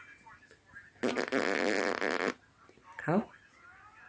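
A baby blowing a raspberry: a loud, wet lip buzz lasting a little over a second, followed by a short spoken "How?".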